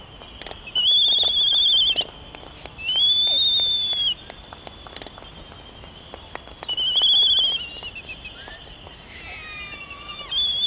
Laysan albatross dancing ... Sand Island ... Midway Atoll ... calls and bill clapperings ... Sony ECM 959 single point stereo mic to Sony Minidisk ... warm ... sunny ... blustery morning ...
United States, 27 December 1997